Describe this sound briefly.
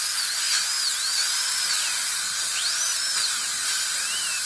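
Dental implant handpiece drilling an implant site in the upper jaw, its high whine repeatedly rising and falling in pitch.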